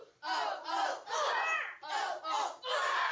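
A class of young children chanting a phonics chant loudly in unison, in about five short rhythmic phrases.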